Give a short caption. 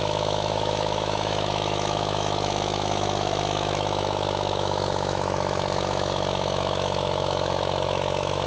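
Farmtrac 60 tractor's three-cylinder diesel engine running steadily under load as it drags two harrows through soft soil.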